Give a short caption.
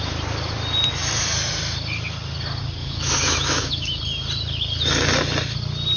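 Instant-noodle salad eaten with chopsticks.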